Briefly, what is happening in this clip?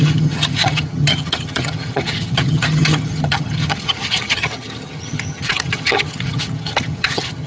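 Dry firewood being chopped and split.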